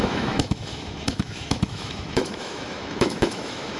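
Aerial fireworks bursting overhead: a rushing hiss right at the start, then about eight sharp bangs at irregular intervals, some in quick pairs.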